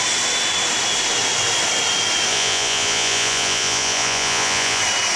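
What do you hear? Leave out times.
Boeing 747-400 freighter's four turbofan engines running at taxi power.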